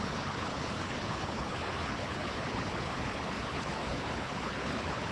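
Rainforest stream cascading over rocks: a steady, even rush of water.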